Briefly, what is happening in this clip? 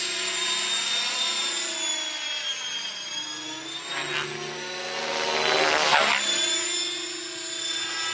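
Radio-controlled model helicopter flying: its rotor and drivetrain give a steady whine whose pitch slides up and down as it manoeuvres.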